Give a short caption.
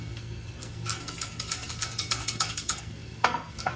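Wire whisk beating pancake batter in a cut-glass bowl to work out the lumps.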